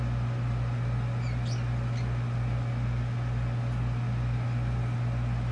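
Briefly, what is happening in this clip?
A steady low hum throughout.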